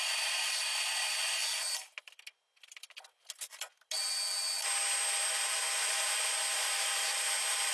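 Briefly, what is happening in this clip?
Metal lathe running and machining a steel workpiece: a steady cutting noise with a faint high whine.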